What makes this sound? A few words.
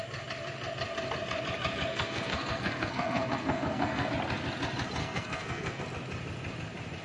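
engine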